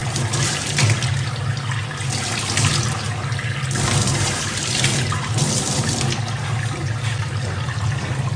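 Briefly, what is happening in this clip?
Water from a tap running into a stainless steel sink, splashing over a young chimpanzee's hands and body as it bathes under the stream.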